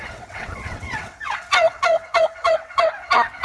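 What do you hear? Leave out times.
Flock of wild turkeys calling together: a continuous chorus of rapid short notes from many birds.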